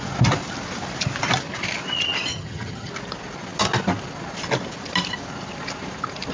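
Scattered sharp clinks and knocks of a rice paddle and a spoon against a metal bowl and plates while serving and eating rice. The loudest come about half a second in and about three and a half seconds in, with a few lighter ones between.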